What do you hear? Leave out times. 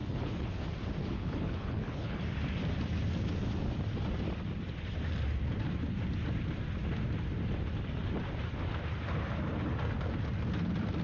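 Jack Rabbit wooden roller coaster at full speed, heard from the rider's seat: heavy wind buffeting the microphone over a continuous low rumble and rattle of the train running on the wooden track.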